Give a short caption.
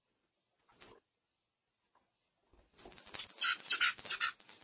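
A Coryphospingus finch (tico-tico-rei) gives one short high chirp.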